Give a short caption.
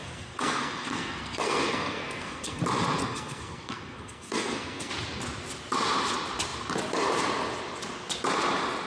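Tennis ball struck back and forth by racquets and bouncing on an indoor hard court in a long rally.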